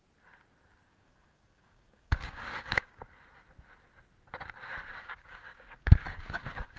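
Bursts of scraping and rustling with a few sharp knocks on an action camera or its housing as it is handled and tilted about; the loudest knock comes about five and a half seconds in.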